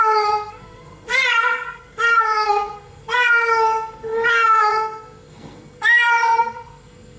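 Female cat in heat calling for a male: six loud, drawn-out meows in quick succession, each lasting under a second.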